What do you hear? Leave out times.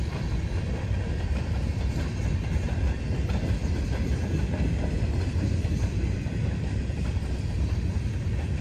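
Freight train of covered hopper cars rolling past: a steady rumble and clatter of steel wheels on the rails.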